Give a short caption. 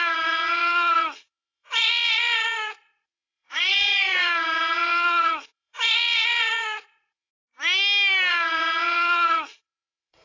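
Recorded domestic cat meows from a phone cat-sound app, played one after another with dead silence between them. The first six meows are long and drawn out, and the later ones are shorter and quicker.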